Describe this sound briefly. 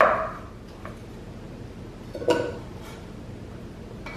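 Chef's knife cutting peeled potatoes on a bamboo cutting board.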